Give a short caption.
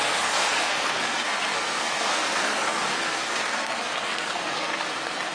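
Cars and trucks driving through a flooded street, a steady wash of water spray and tyre noise that swells as vehicles pass close.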